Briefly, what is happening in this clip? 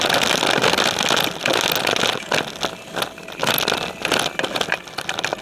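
Specialized Stumpjumper mountain bike ridden over a dirt singletrack, picked up by a camera mounted on its frame: tyres on dirt and the bike rattling and clattering over bumps, with rushing air.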